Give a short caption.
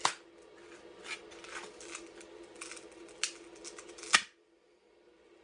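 Rigid cured polyurethane pour foam being bent and pried off a piece of plywood by hand, creaking and crackling with three sharp cracks.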